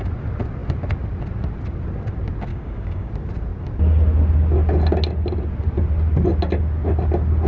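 Small clicks and taps of brass gas-line fittings being handled and threaded together by hand. About four seconds in, a steady low hum joins them and becomes the loudest sound.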